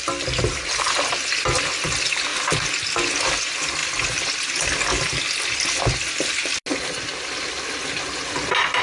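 Crabs sizzling in sauce in a wok and shrimp frying in hot oil, a steady sizzle. A wooden spatula turning the crabs knocks and scrapes against the pan and shells at irregular moments, with two louder knocks near the end.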